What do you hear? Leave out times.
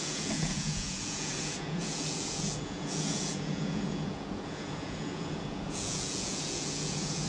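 Aerosol spray can hissing in separate bursts.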